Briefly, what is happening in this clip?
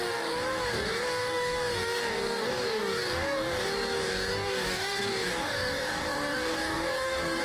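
FPV drone's electric motors and propellers whining steadily, close up through its onboard camera.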